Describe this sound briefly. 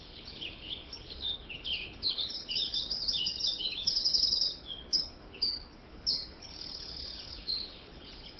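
Small birds chirping and singing.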